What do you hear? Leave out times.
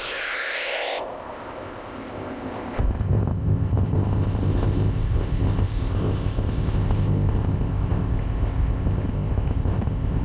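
Tuned sports cars pulling hard on a highway roll race.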